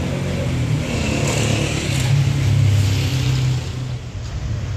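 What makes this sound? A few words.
vehicle engine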